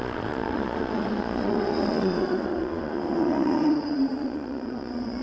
Sound effects > Vehicles
A tram is slowing down speed, closing to a stop. Recorded in Tampere with a samsung phone.